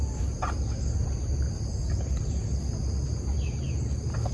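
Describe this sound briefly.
Insects trilling steadily over a low rumbling background, with a few sharp knocks.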